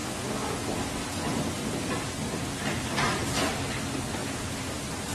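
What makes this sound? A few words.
paper rustling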